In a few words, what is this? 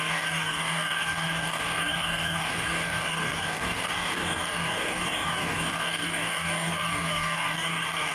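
tricopter motors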